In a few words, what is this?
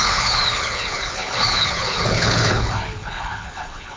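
power drill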